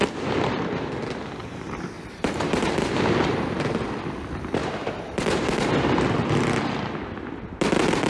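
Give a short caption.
Funke Fermata 100-shot firework cake firing.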